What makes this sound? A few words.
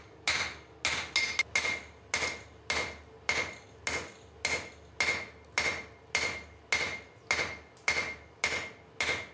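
hammer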